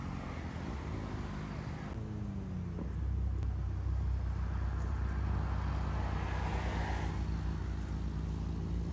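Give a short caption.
BMW S1000RR-family superbike inline-four engines running, their pitch rising and falling with the throttle, over highway traffic.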